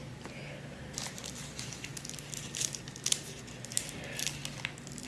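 Thin plastic bag of sauce crinkling and crackling as it is handled and opened, in scattered small crackles with a louder one near the end.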